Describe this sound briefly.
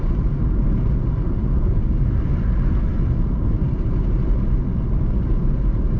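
Steady road noise heard inside a car cruising on an expressway: a low tyre and engine rumble that holds even, with a faint steady high hum over it.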